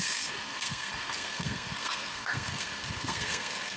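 WD-40 aerosol spray hissing in two short blasts, followed by small clicks and knocks of parts being handled, with one sharp click midway through.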